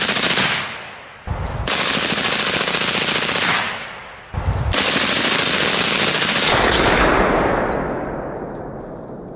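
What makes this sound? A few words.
machine gun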